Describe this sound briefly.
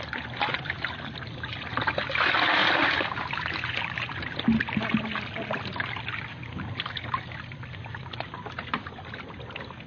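Water splashing and trickling as a crowd of African catfish thrash in shallow tubs.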